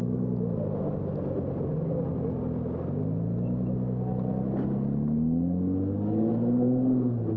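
A nearby motor vehicle's engine accelerating, its pitch climbing, dropping back about three seconds in and climbing again, in steps typical of gear changes, over a steady low road rumble.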